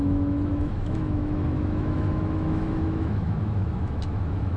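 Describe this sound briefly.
Car engine running hard at speed, with heavy road and tyre rumble, heard from inside the cabin.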